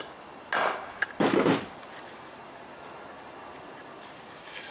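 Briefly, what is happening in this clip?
Sharp knocks of a metal 1/4-inch drive extension against the plywood board, used as a firm base for setting a snap fastener.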